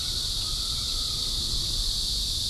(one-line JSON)
{"title": "Ln., Sec., Guoji Rd., Taoyuan Dist. - Cicadas and Birds sound", "date": "2017-07-05 16:57:00", "description": "Cicadas and birds, In the square of the temple", "latitude": "24.97", "longitude": "121.29", "altitude": "118", "timezone": "Asia/Taipei"}